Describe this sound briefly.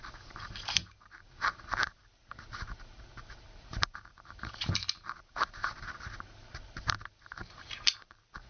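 Scratching and rubbing handling noise from an earbud pressed against the camera microphone, with irregular sharp clicks and knocks as the tuning pin of a homemade crystal radio is pulled out and pushed into another station hole.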